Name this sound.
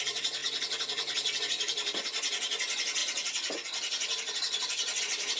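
metal sanding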